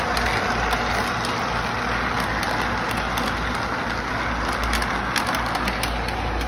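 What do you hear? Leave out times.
Toy electric train running on three-rail track: a steady hum and rumble from the locomotive's motor and wheels.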